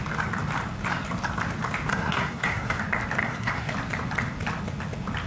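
Audience applauding with scattered, irregular clapping that thins out slightly toward the end.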